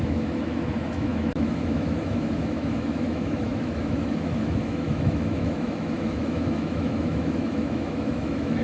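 Steady low rumble with a faint hum: background room noise, with no other event standing out.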